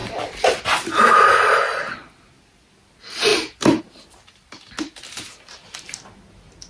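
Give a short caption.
Pages of a paperback book being flipped and handled: scattered soft paper rustles and short crisp page turns with pauses between them.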